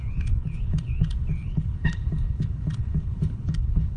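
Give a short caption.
Fishing reel being cranked during a lure retrieve.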